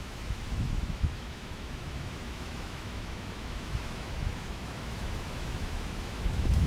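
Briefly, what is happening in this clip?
Storm wind rushing steadily through leafy trees.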